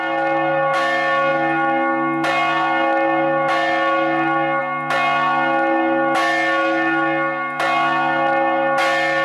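Church bells tolling, a new stroke about every second and a quarter, each one ringing on into the next.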